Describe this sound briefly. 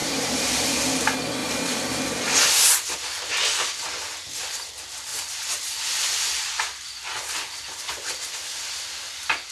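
Thick cleaner foam crackling and fizzing as a soaked sponge is squeezed and kneaded in it by hand, with wet squishes and many small bubble pops.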